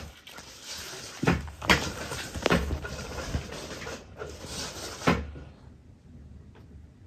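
A kitten pouncing and scampering around a person's trouser legs: several thumps and rustling, dying away about three-quarters of the way through.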